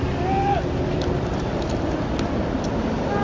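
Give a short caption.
Steady low rumble of vehicle engines and road noise on a street.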